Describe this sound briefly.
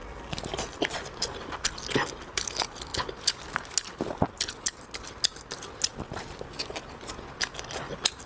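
A person biting into and chewing a large pork meatball, with many irregular sharp crunching clicks.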